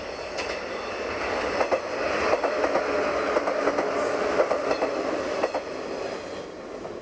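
A JR West 115-series electric train passing at speed, its wheels clattering over rail joints with a thin high squeal. The sound swells to a peak midway and fades as the train pulls away.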